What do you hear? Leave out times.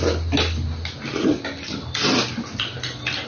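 Eating at a shared table: scattered clinks and clatters of spoons against steel bowls and plates.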